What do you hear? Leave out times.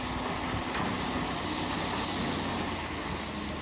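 Komatsu PC450LC hydraulic excavator's diesel engine running steadily under load while it digs and loads blasted rock into a dump truck.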